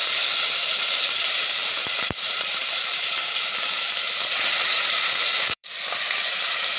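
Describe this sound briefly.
Marinated hilsa fish pieces sizzling and frying in hot mustard oil in a steel pot as they are laid in one at a time.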